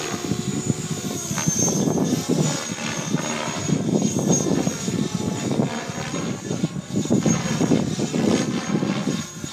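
Align T-Rex 550 electric RC helicopter flying overhead: the rotor blades whoosh and the motor gives a high whine. The pitch rises and falls and the loudness swells as it manoeuvres.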